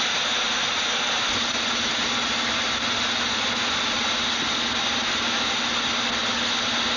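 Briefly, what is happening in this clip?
Steam escaping from a standing steam locomotive.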